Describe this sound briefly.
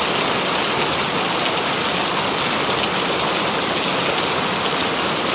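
Steady rain falling, an even hiss of many drops with a few sharper single drop ticks scattered through it.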